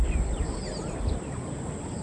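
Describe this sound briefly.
Rural hillside ambience: birds chirping and calling throughout.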